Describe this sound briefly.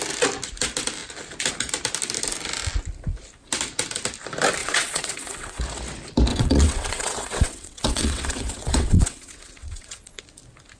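Crunchy foam-bead slime being squeezed and stretched by hand: dense crackling and popping of the beads, with sticky tearing as the slime pulls apart.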